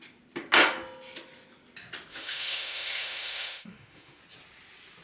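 A Kenwood stand mixer being opened after kneading dough: a sharp metallic clink with a brief ring as the head is released, then a steady hiss for about a second and a half, ending in a soft knock.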